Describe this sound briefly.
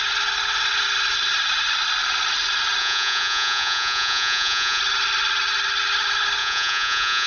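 A stone held against the spinning water-cooled diamond disc of an Ameritool 8-inch lapidary grinder.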